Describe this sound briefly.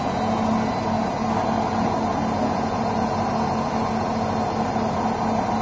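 Front-loading washing machines running, a steady motor hum with water and drum noise.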